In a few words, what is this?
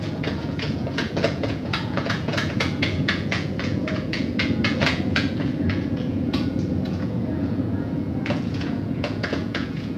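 bowl scraping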